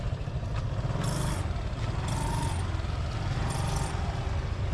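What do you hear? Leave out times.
Busy market-street ambience dominated by a steady low rumble of motorbike traffic.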